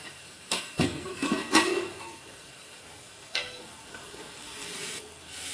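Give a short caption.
A metal spoon stirring dal in a cooking pot, knocking against the pot several times in quick succession, with one more knock a little later.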